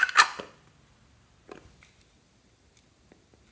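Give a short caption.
Small plastic cases and their loose sequins and glitter being handled, opened and poured into a glass baking dish of slime. The sound comes as a series of short bursts of clicking, clinking and rattling.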